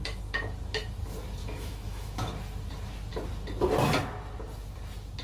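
Spatula clicking and knocking against a plate and a pot while cut vegetables are pushed into the pot, with one louder scrape or clatter about three and a half seconds in. A steady low hum runs underneath.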